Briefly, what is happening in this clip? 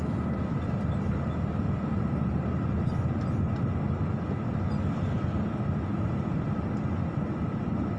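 Articulated trailer truck on the move: a steady, loud rumble of engine and road noise.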